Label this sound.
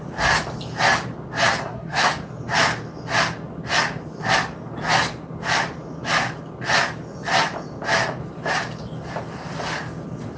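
pet brush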